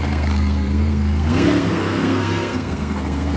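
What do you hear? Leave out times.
Monster truck engine revving hard, its pitch climbing and falling several times.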